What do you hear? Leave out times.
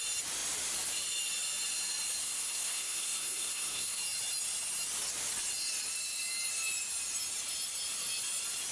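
Angle grinder running steadily with its disc biting into the steel wall of an old gas bottle, a high whine over a harsh hiss.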